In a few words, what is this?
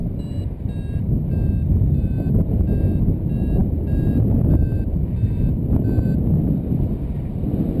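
variometer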